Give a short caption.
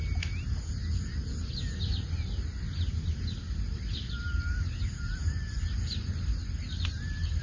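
Birds chirping and calling repeatedly over a steady high drone and a constant low rumble, in open countryside.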